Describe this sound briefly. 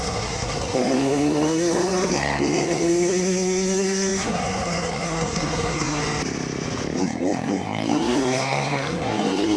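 Koshine pit bike's engine heard from the rider's seat, revving up through the gears and dropping back between shifts.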